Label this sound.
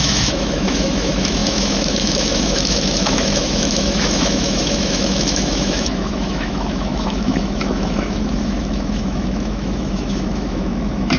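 ladle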